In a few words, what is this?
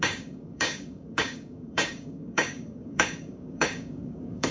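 hammer on anvil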